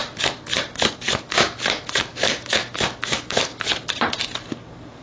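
Tarot deck being shuffled by hand, packets of cards passed from one hand to the other: a steady patter of soft card slaps, about four a second, that stops a little after four seconds in.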